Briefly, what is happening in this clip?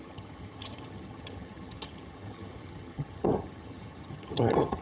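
Scattered sharp metal clicks and clacks of stainless-steel-handled Benchmade balisong knives being handled and opened, with a few heavier knocks as they are set down on a wooden table.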